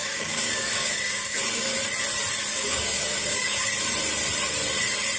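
Electric key-cutting machine running, its spindle cutter milling a metal key blank clamped in the vise: a steady motor hum with a high hiss of metal being cut.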